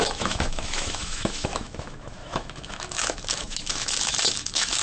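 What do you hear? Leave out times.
Hands tearing open a shrink-wrapped trading card box: plastic wrap crinkling and tearing, with sharp clicks of cardboard.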